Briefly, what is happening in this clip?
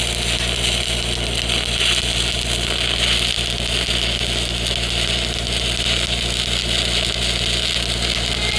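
Stick welding arc from a 3/32-inch 7018 rod, crackling steadily over a steady low hum.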